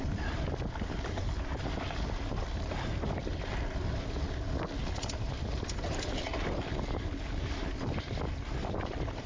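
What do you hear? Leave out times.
Wind buffeting the microphone of a camera riding on a mountain bike at race speed: a steady low rumble, broken by many short rattles and knocks from the bike going over rough ground.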